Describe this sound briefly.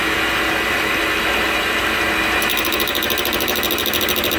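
Small metal lathe running, its indexable-insert cutting tool facing and turning a rusty steel tube.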